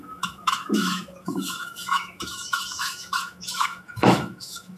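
Spatula stirring and scraping batter in a mixing bowl: a run of short, quiet scrapes, with one sharp knock a little after four seconds in.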